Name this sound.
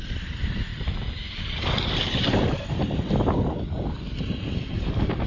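wind, RC truck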